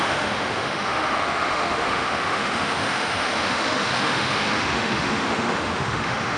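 Street traffic: an old Ford L8000 dump truck drives past towing a loaded equipment trailer, its engine running under a steady rush of engine and tyre noise from cars passing close by.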